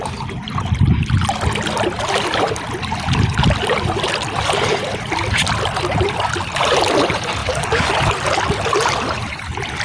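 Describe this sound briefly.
Shallow river water splashing and dripping as a gill net full of small fish is lifted, dipped and shaken, with wading splashes through the water.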